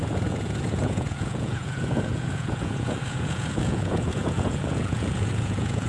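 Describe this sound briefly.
A small motorcycle's engine running steadily at low revs as it is ridden slowly.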